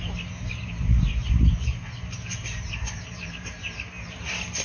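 Birds chirping in the background, many short high calls. A brief low rumble comes about a second in.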